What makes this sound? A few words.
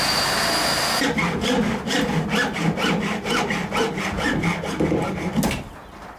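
power drill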